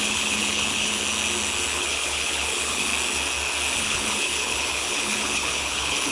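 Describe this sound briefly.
Griot's Garage G9 dual-action polisher running steadily with a steady hum, its Eurofiber pad working polish over 2000-grit sanding marks in a truck's painted hood.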